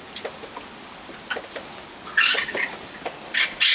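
Raccoon hissing in three angry bursts about halfway through and near the end, the last the loudest, over scattered small clicks of raccoons eating.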